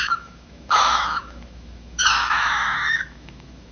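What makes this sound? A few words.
cockatiel chick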